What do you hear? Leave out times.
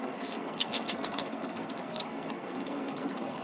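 Crispy fried chicken being bitten and chewed: an irregular run of crackling crunches, with a few louder clusters of crunching.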